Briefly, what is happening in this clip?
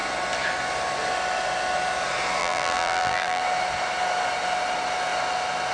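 Blow dryer running steadily while drying a dog's coat: an even rush of air with a steady motor whine.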